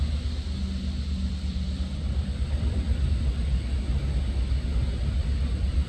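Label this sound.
rumble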